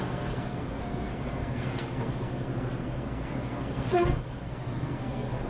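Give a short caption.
A steady low mechanical hum of pizza-kitchen equipment, with a few sharp knocks and clatters of kitchen work.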